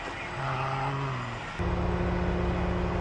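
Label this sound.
tow truck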